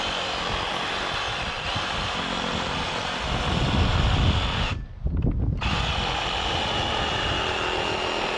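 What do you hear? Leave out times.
Reciprocating saw cutting through a pig's rib bones along the spine.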